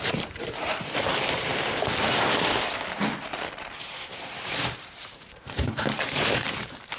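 Packaging crinkling and rustling as a taped parcel is unpacked by hand, with some tearing and a few short knocks.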